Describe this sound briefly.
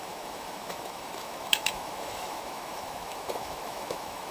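Ice axe picks and crampon points scraping and tapping on rock.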